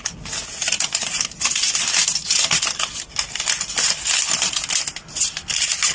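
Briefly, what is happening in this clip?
Folded paper banknotes being unfolded and smoothed out by hand: a continuous, noisy crinkling and rustling of paper with many small sharp crackles.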